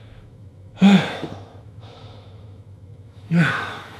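A man's heavy sighs of exhaustion straight after fifty push-ups: two loud exhales with some voice in them, one about a second in and one near the end, with quieter breathing between.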